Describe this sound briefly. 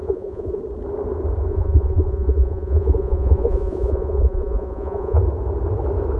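Ocean surf heard from underwater through a submerged phone's microphone.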